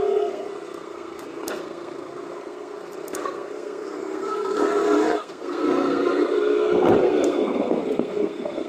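KTM Duke motorcycle engine running while riding at low speed. Its note builds toward the middle, dips sharply for a moment about five and a half seconds in, then picks up again.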